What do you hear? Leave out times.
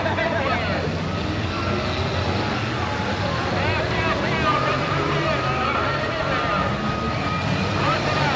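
Several demolition derby cars' engines running and revving, under a crowd's overlapping shouts and cheers.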